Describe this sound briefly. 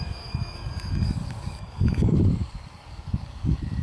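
Radio-controlled model T-28's motor and propeller whining steadily in flight.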